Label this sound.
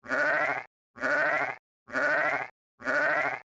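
sheep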